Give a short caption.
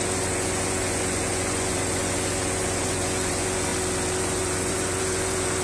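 Diesel engine of a Ritlee 225 wood chipper running steadily.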